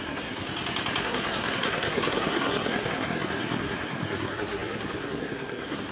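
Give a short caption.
Motor vehicle engines running in the street: a steady idle.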